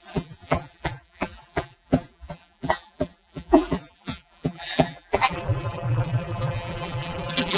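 A dog's tail wagging and thumping against a leather couch, about three soft thumps a second. The thumps stop abruptly about five seconds in, giving way to a steady background hiss.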